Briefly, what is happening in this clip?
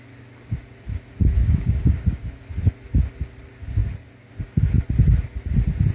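Irregular, muffled low puffs of breath on the microphone as a man draws on a cigar and blows out the smoke.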